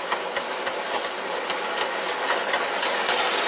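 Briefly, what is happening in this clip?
Steam train passing close.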